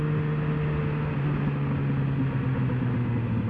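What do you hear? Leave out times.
Yamaha XJ6 600 cc inline-four motorcycle engine pulling steadily under way, over wind and road noise.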